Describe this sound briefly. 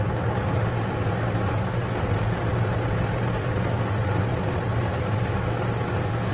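A steady low hum with a hiss over it, unchanging throughout, like a running motor or appliance.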